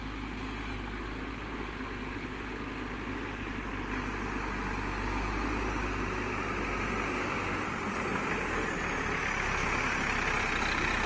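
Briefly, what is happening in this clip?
Diesel engine of a Terex TLB 740S backhoe loader running steadily.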